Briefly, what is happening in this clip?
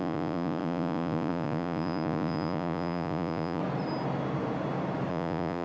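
Isuzu 3-ton truck at about 80 km/h, heard from inside the cab: a steady engine and road rumble.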